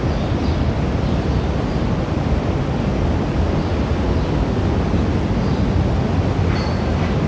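Steady rushing noise, even across low and high pitches, with a few faint, brief high chirps, one about seven seconds in.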